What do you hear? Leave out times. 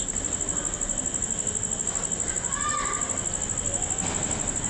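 An insect, likely a cricket, trilling.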